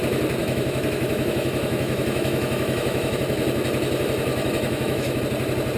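Portable band sawmill's engine idling steadily, with an even rapid pulse.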